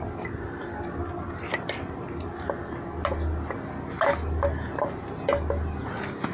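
Wooden spoon scraping and knocking against a steel bowl as sliced onions and peppers are tipped out into a frying pan of hot palm oil. The sharp knocks start about two and a half seconds in and come several times, each with a brief metallic ring.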